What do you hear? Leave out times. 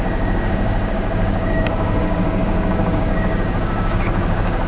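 News helicopter's engine and rotor drone picked up by the reporter's open microphone in the cabin: a steady drone with a rapid, even pulsing.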